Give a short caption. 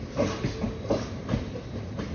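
Passenger train running slowly.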